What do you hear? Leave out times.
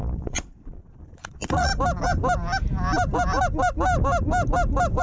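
Canada goose honking.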